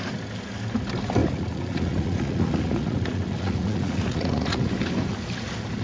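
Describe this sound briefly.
Wind buffeting the microphone over water washing along a sailboat's hull, with a few scattered knocks.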